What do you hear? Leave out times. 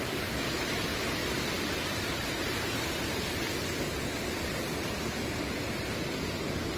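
A river swollen with monsoon floodwater rushing past, heard as a loud, steady, even rush of water.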